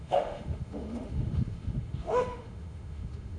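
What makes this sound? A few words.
puppy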